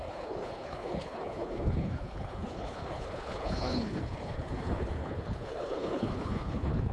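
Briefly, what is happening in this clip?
Wind buffeting the microphone in uneven gusts over the sound of surf breaking on rocks.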